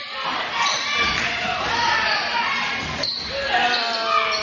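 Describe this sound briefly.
Basketball game on a hardwood gym court: the ball bouncing repeatedly on the floor, sneakers squeaking in short glides, and players' and spectators' voices, all echoing in the hall.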